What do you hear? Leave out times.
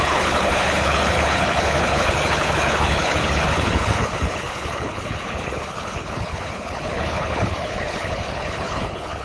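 John Deere 4440 tractor's six-cylinder turbocharged diesel engine running steadily as the tractor drives around.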